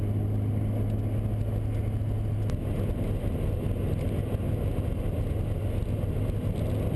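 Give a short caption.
Inside a moving car.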